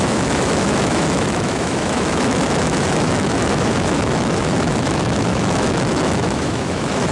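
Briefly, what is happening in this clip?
An engine running steadily, with three brief dips in level.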